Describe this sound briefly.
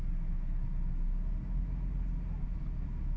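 Steady low rumble of city road traffic and vehicle engines, with a faint steady hum above it.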